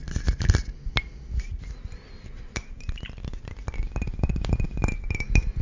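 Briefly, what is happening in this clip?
Fingertips tapping and scratching on a small glass dropper bottle and rubbing over the microphone close up: dense, rapid taps and scrapes with soft low thumps, and a few clinks of glass.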